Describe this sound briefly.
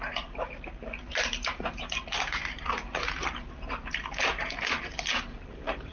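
Close-up chewing and crunching of a mouthful of yam sai tan, a spicy pork offal salad, eaten with raw onion and fresh lettuce and herbs.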